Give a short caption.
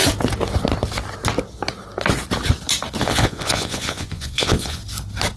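Wrapper of a Pokémon trading card pack being crinkled and torn by hand in irregular small rips and rustles as the fingers pick at a stubborn seam.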